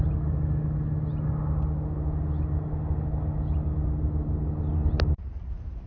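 Diesel freight locomotive engine running with a steady low hum, with a few faint bird chirps above it. The hum cuts off suddenly with a sharp click near the end.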